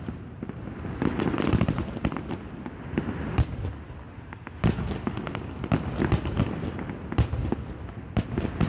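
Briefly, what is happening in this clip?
Aerial fireworks display.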